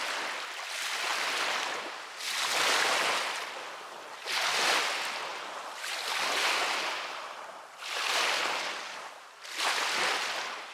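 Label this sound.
lake waves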